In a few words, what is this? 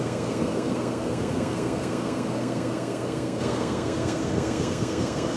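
airport machinery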